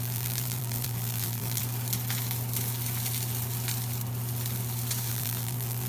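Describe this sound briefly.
Tomato wedges, dried ancho chiles and onion sizzling in oil in a nonstick frying pan as they toast.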